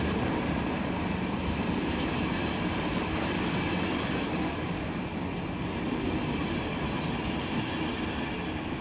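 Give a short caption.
Passenger coaches of a departing express train rolling past, their wheels rumbling steadily on the rails.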